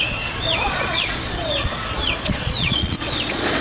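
Birds chirping over and over, a run of short down-slurred notes at about two a second, with a single sharp click near the end.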